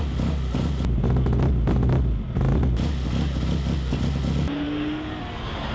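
Racing car engine running and revving with a deep rumble and some clatter. About four and a half seconds in, the sound drops to a quieter, more distant engine note.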